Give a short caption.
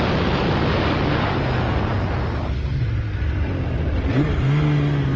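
Heavy wind buffeting the microphone over a snowmobile engine running at speed.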